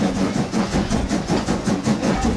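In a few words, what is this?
steam locomotive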